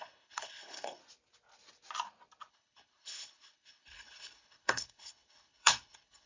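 A screw being turned by hand tools through 3D-printed plastic parts into a nut: scraping and rubbing of tool and plastic, with two sharp clicks about four and a half and five and a half seconds in.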